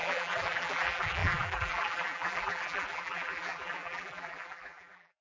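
Audience applauding, fading over the last couple of seconds and then cutting off abruptly.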